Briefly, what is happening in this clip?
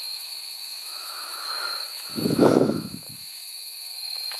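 Evening woodland insect chorus: a steady high-pitched drone with scattered short chirps.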